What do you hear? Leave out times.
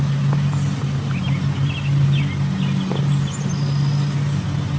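Small birds chirping over a steady low hum.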